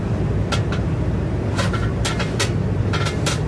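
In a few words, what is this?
tripod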